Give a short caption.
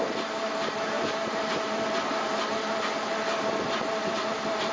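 Hensley Super Auger on a bulk feed trailer running as it unloads feed up into a farm bin: a steady mechanical drone with a constant whine.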